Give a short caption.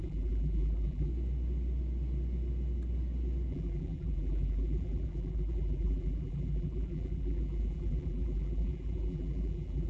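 Steady low drone inside a jet airliner's cabin in flight: engine and airflow rumble, unchanging throughout.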